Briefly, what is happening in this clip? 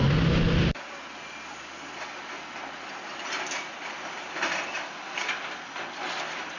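Forklift running with a steady engine hum.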